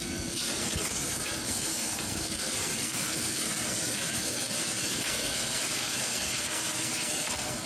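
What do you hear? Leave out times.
Four shop vacuums running together, pulling air through a 4-inch corrugated hose into a 55-gallon steel drum: a steady rushing hiss as the hose sucks up wood chips.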